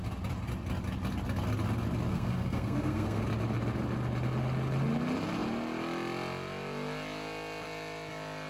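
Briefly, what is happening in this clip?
Super Stock 4x4 pulling truck's engine running loud and rough at low revs.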